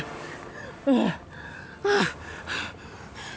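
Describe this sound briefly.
A man's pained vocal cries, three short ones falling in pitch.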